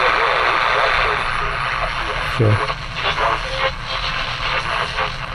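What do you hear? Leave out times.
AM static hissing from the small speaker of a GE 7-2001 Thinline pocket radio, with a faint broadcast voice barely audible under it: a weak distant station near the top of the AM band.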